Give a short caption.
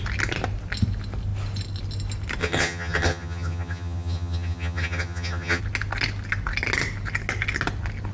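A cat crunching dry kibble.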